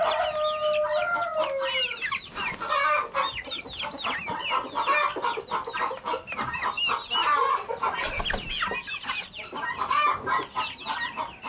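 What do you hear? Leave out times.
A flock of chickens clucking and chattering without pause.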